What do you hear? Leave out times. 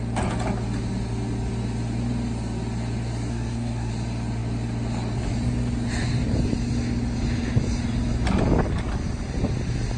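Caterpillar 302.4D mini excavator's Yanmar diesel engine running steadily while the machine slews and works its boom and bucket, with a few short knocks part way through.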